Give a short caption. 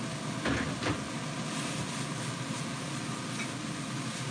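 Ground sausage sizzling in a skillet, over a steady fan-like hum, with a few scattered knocks.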